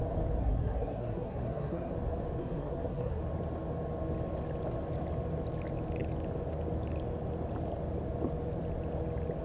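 Fishing kayak moving along under pedal power: water washing along the hull with a faint steady hum. A sharp knock right at the start.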